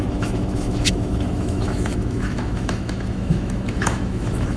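A cat eating raw chicken from a stainless steel dish, chewing wetly, with a few sharp clicks. The loudest clicks come about a second in and about four seconds in, over a steady low hum.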